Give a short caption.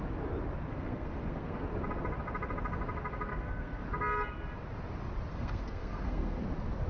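Street traffic noise with a steady low rumble.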